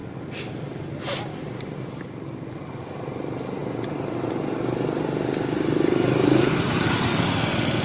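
A passing engine hum that swells over a few seconds to its loudest about two-thirds of the way through, then fades. Two short clicks come about half a second in.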